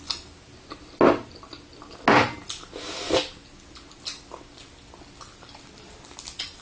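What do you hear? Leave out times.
Close-up eating sounds: chewing, and the crack and crunch of boiled shellfish shells being peeled by hand, with about five sharp snaps spread through.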